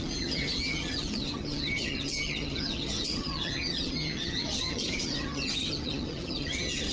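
A cage of young quail chirping: many short, high arched chirps overlapping continuously, over a steady low rumble.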